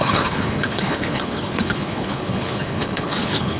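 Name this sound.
goat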